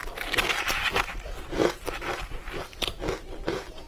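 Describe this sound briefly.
Close-miked chewing and crunching of crumbly food, a dense run of crisp crackles that comes in louder spells.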